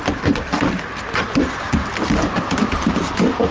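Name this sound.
goat hooves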